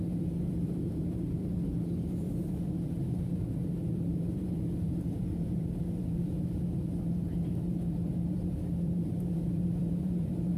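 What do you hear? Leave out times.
Steady in-cabin drone of a Boeing 737-700 in flight, its CFM56-7B turbofan engines and the airflow making a loud, even rumble with a constant low hum.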